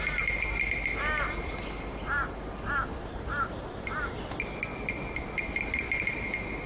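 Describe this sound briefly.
Insect chorus.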